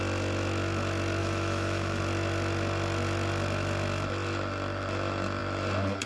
Sound effects > Objects / House appliances
MACHAppl-Samsung Galaxy Smartphone, CU Bodum Bistro Electric Milk Frother, Start, Run, Stop Nicholas Judy TDC
A Bodum bistro electric milk frother starting, running and stopping.
electric, milk-frother, Phone-recording, run, start, stop